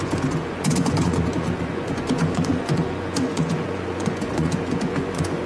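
Laptop keyboard being typed on: a faint run of quick, irregular key clicks starting about a second in, over a steady low hum.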